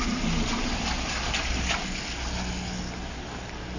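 Wet-street traffic: a steady low rumble with the hiss of tyres on wet road, and a few faint knocks.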